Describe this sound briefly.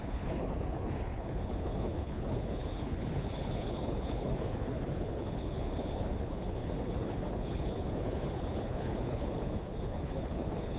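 Steady, loud wind noise on the microphone of a triathlon bike descending at speed. A faint high whine swells and fades through it.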